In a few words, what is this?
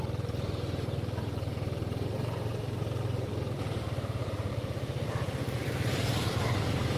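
motorcycle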